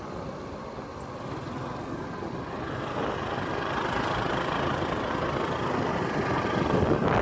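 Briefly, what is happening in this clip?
Outdoor street noise at night: wind on the phone's microphone over the noise of traffic.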